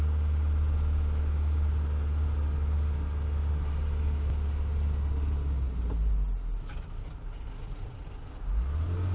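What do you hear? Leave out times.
Engine and road noise of a moving car, heard from inside the cabin.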